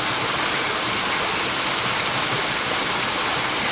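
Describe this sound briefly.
Steady rush of flowing stream water, with a couple of light clicks.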